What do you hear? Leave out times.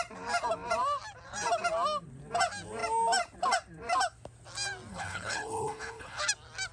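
Flock of Canada geese honking and clucking: many overlapping calls, repeating without a break.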